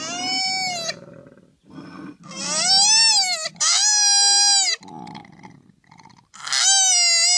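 A koala screaming: four long, high wailing cries, each about a second long and rising then falling, with low grunting noises between them.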